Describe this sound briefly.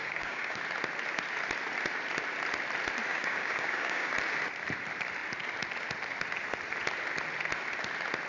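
Audience applauding steadily: many hands clapping at once in a dense, unbroken clatter.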